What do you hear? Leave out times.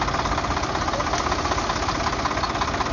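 Swaraj 744 FE tractor's three-cylinder diesel engine running steadily close up, with a rapid, even diesel clatter.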